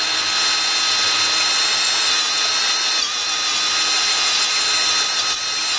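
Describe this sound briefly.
Cordless drill turning a carbide-tipped annular cutter through a steel plate.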